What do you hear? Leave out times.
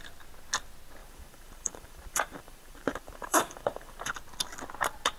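A person eating a rice meal with chopsticks: quiet chewing and crunching close to the microphone, broken by many irregular sharp clicks and taps of chopsticks against a rice bowl.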